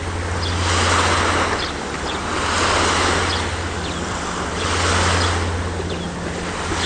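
Small waves washing onto a lakeshore, the wash swelling and fading about every two seconds, over a steady low hum.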